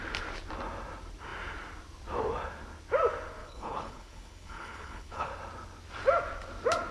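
A hunter breathing hard in repeated heavy breaths while climbing through brush. Hunting dogs bark a few short times, once about two and a half seconds in and twice near the end.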